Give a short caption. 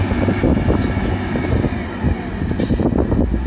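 Diesel engine of heavy earth-moving machinery running steadily, with repeated sharp knocks and clatter of rock.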